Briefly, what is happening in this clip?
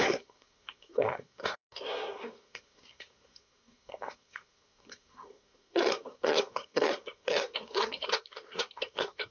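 Close-miked eating sounds.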